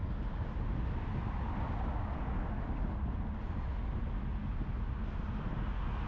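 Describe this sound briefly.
City traffic noise with a steady rumble of wind on the microphone, heard from a moving bicycle.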